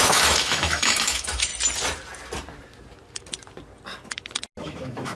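A loud smash as a fist punches into a computer monitor, followed by rattling clatter that dies away over about two seconds. A few faint sharp clicks come later.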